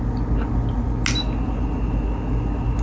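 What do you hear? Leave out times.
Steam-locomotive-shaped aroma diffuser running and puffing mist.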